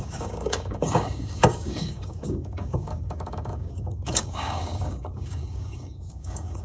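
Hands twisting and pulling rubber fuel hoses off an old inline fuel filter: rubbing and scraping with scattered sharp clicks, the loudest a little over a second in.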